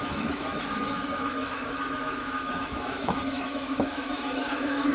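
Lagler Single single-disc floor buffer running steadily with a constant motor hum while its pad buffs freshly applied 2K oil sealer into a hardwood parquet floor. Two sharp knocks come about three and four seconds in.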